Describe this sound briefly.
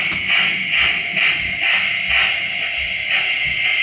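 Sound-decoder steam locomotive on a 00 gauge model railway, played through the model's small speaker.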